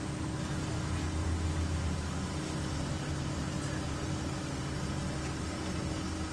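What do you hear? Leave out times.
Diesel engine of a 2009 Scania CN270UB city bus running with a steady low hum, heard from inside the passenger cabin.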